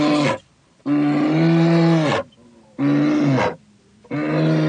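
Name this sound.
animal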